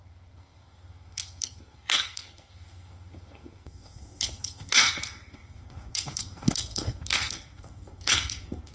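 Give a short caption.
Dollar-store toy cap gun fired repeatedly.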